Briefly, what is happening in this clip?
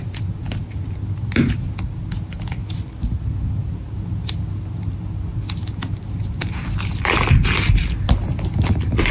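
Soft yellow plasticine being pulled apart and stretched by hand.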